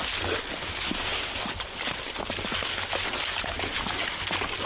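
Footsteps in snow: irregular small crunches and clicks, with clothing rustle, over a low steady rumble.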